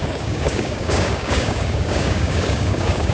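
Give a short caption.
Express train running over a steel truss rail bridge, heard from an open coach doorway: a steady rumble of the wheels on the track with irregular sharp clacks, mixed with wind buffeting the microphone.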